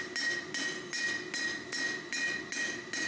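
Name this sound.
hammer on anvil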